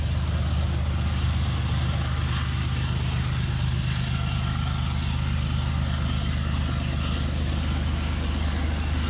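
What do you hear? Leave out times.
Freight train rolling past, a steady loud rumble and low hum that holds level throughout.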